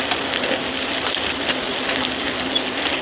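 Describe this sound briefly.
Steady riding noise of a bicycle on a coastal path.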